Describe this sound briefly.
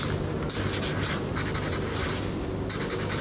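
Felt-tip marker writing on paper: a run of short, faint scratchy strokes as letters are written out.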